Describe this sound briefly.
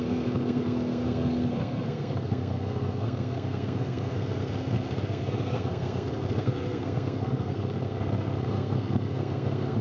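Race motorcycle engine running close by at low speed, its pitch rising and falling as it keeps pace with the riders.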